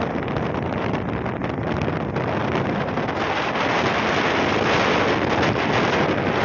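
Wind buffeting the microphone of a moving vehicle, a steady loud rush mixed with road noise.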